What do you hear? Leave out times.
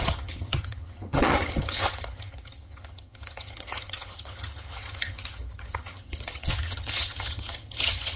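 Foil wrappers of 2020 Panini Prizm football hobby packs crinkling and tearing as the packs are handled and ripped open. The sound comes in irregular bursts.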